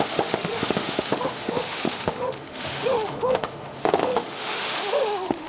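Aerial fireworks going off: many sharp pops and bangs, with spells of dense crackling.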